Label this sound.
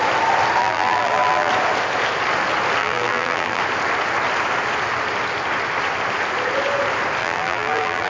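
applause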